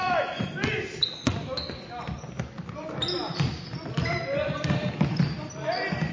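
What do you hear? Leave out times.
Basketball game sounds in a large sports hall: a basketball bouncing on the wooden floor among players' and spectators' indistinct shouts and calls, echoing in the hall.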